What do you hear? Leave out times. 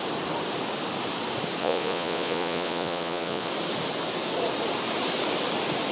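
Steady rush of ocean surf and wind, with a few short, faint mouth sounds from chewing and swishing a mouthful of green juice.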